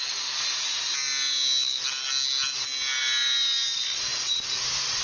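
Corded angle grinder running against the concrete top of a foundation wall: a high motor whine over a steady grinding hiss, the whine wavering in pitch from about half a second in as the tool is pressed and moved along the concrete.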